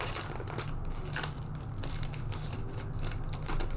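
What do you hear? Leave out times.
Foil wrapper of a Panini Mosaic trading-card pack being torn open and crinkled by hand.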